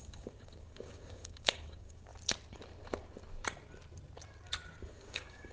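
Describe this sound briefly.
Close-up chewing of a mouthful of soft, spongy dhokla, with sharp wet mouth clicks and smacks scattered throughout. A steady low hum sits underneath.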